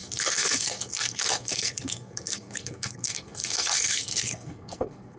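Hockey trading cards being shuffled and flipped by hand: a quick run of papery slides and snaps that thins to a few light clicks after about four and a half seconds.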